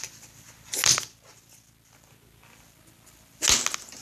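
Two sharp smacks, one about a second in and another near the end, each short and loud against a quiet room.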